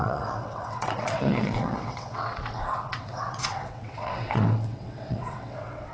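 Crafting handling noises: a glass jar, burlap and trim being handled, with small clicks and rustles over a low steady hum. A single sharp knock about four and a half seconds in as a hot glue gun is set down on the tabletop.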